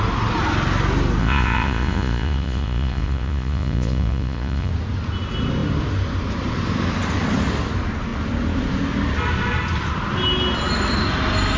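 Busy city street traffic with a steady engine rumble, and repeated short vehicle horn toots from passing traffic, several of them clustered near the end.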